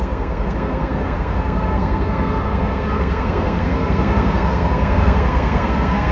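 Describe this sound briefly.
Class 59 diesel locomotive 59003, its two-stroke EMD V16 engine running under power and growing louder as it approaches and passes, hauling a train of hopper wagons.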